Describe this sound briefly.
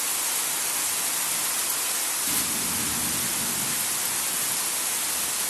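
Heavy rain falling steadily.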